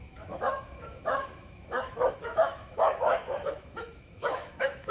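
A dog barking and yipping in short calls, about ten of them in uneven bursts.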